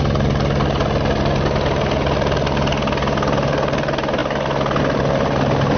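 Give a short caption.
Single-engine Airbus AS350 Écureuil helicopter, its rotor and turbine running steadily as it descends and settles onto a helipad.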